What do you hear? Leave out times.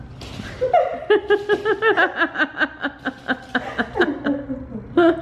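A woman laughing in two runs of quick, repeated 'ha' pulses.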